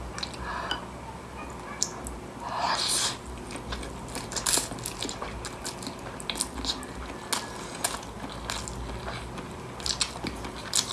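Close-miked chewing of stir-fried egg noodles with beef: soft wet mouth clicks and smacks scattered throughout, with a brief louder wet sound about two and a half seconds in.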